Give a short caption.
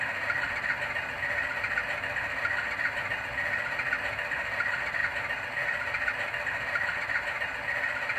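Model diesel locomotive's onboard sound system playing a steady engine idle.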